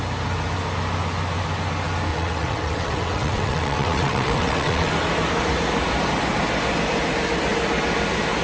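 Ship's engine-room machinery running: a loud, steady din with a strong low hum.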